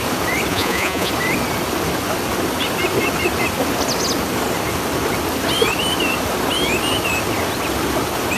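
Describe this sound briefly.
Steady rush of river water, with small birds giving many short, high chirps over it.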